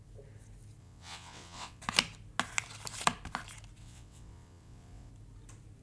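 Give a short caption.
Paper packaging insert being handled and pulled out of a clear plastic tray, in short bursts of rustling.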